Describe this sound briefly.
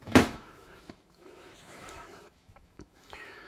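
Fractal Design R5 PC case's side panel being handled and taken off: a scattering of light clicks and knocks.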